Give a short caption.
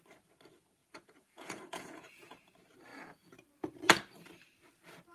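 A wooden string puzzle being handled: a few sharp wooden knocks.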